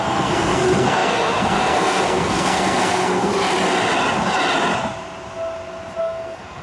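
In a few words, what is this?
train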